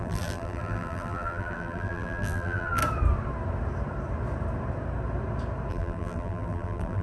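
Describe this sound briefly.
An E231-1000 series electric train running on long welded rail, heard from the driver's cab as a steady rumble of wheels and motors. The rail has recently been re-ground and resounds.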